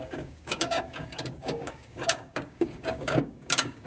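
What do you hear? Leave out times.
Irregular metallic clicking and clinking of hand tools and steel brake-lever parts being fitted and bolted back together, with runs of quick clicks.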